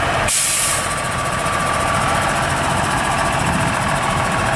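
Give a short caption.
Semi-truck tractor's diesel engine running as the unhooked truck pulls forward, its engine speed rising gently.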